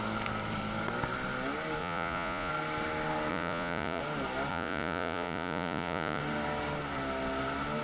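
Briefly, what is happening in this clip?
Stand-up jet ski engine running hard, its pitch rising and falling as the throttle is worked, with water rushing under the hull.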